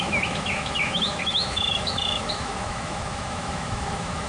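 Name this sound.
bird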